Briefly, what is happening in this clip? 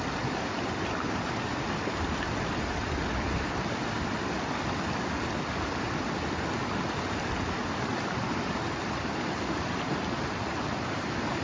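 Steady rush of river water pouring over a low waterfall of rock ledges in a mountain river, churning into white water below.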